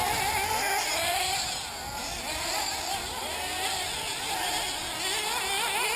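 Several 1/8-scale nitro RC buggy engines running and revving up and down as the cars race, their overlapping whines rising and falling in pitch.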